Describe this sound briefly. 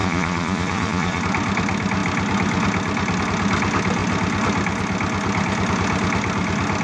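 A steady engine-like running sound with a fast, even low knocking pulse, like an idling tractor engine.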